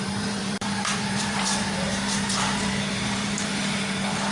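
A steady low electrical hum that drops out for an instant just under a second in, with a few faint soft taps and rustles as a batter-dipped drumstick is rolled in bread crumbs.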